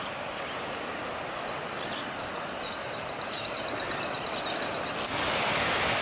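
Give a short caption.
Songbirds in open countryside.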